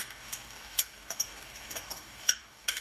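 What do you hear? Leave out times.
Fork beating eggs in a glass measuring cup.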